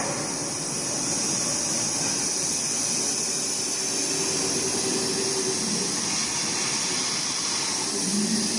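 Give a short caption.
Horizontal gantry CNC V-grooving machine cutting grooves into a stainless steel plate: a steady loud scraping hiss from the cutter.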